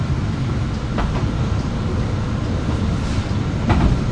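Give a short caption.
Inside a city bus on the move: steady low engine and road rumble.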